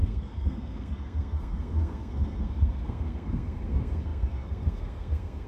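CAF Urbos A35 tram passing close by at low speed: a low, uneven rumble of wheels on the rails and running gear.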